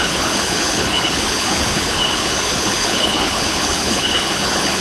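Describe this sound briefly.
Small waterfall pouring over a rock ledge into a pool: a steady rush of water.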